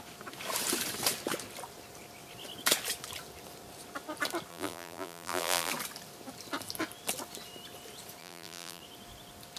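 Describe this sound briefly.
Duck quacking.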